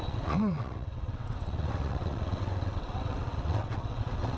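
Motorcycle engine running steadily, with a short voice-like hum rising and falling in pitch about half a second in.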